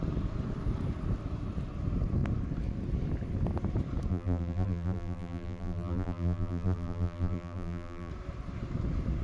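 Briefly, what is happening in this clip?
Wind buffeting the microphone of a camera on a moving bicycle, a loud steady rumble.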